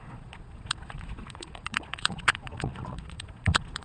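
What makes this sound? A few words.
kayak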